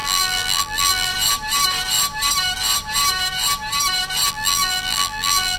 Old plastic ventilator squeaking in a window
An old plastic ventilator ist being opened and closed. You hear the blades spinning from the incoming air.
Recorded in Genoa, Italy.
vent, recording, weird, ventilator, fieldrecording, field-recording, air-conditioning, blowing, noise, conditioning, ventilation, squeeking, squeaking, field, blow, air, fan, wind